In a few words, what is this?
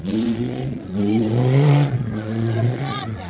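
car engine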